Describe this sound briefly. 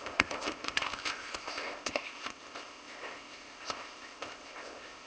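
Keystrokes on a computer keyboard as a digit and Enter are typed again and again.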